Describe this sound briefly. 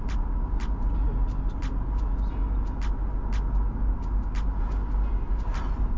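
Car driving on a highway, heard from inside the cabin: a steady low road and engine rumble.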